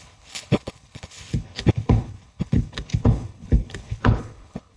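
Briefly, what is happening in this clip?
Hand-pumped hydraulic crimping tool being worked to close its die on a copper lug of a heavy battery cable: a few scattered knocks and clicks.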